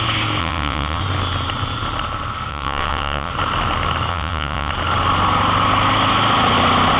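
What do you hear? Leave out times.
Motorcycle engine running at road speed through bends, heard from on the bike with wind rushing over the microphone; the engine note drops and climbs back several times as the rider rolls off and accelerates out of the curves.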